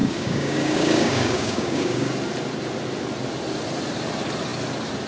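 A motor vehicle's engine running, with a steady low hum that swells about a second in and then slowly fades.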